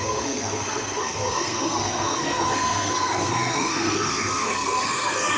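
Handheld hair dryer blowing steadily on wet hair: a constant rushing hiss with a faint steady whine.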